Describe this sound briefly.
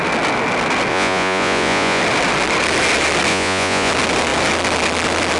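Wind rushing over the microphone of a paraglider in flight.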